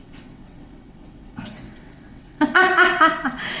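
A woman laughs, a short run of chuckles starting about two and a half seconds in, after a quiet stretch with a few faint ticks.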